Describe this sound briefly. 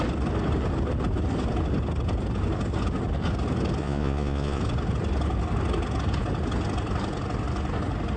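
Class 31 diesel locomotive's English Electric 12-cylinder engine working steadily as it pulls away, with wheel and rail noise as it gathers speed.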